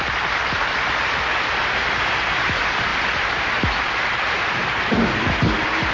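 Opening of a Korean farmers' dance (pungmul) performance: a dense, steady wash of sound, with drum strikes and a held tone coming in about five seconds in.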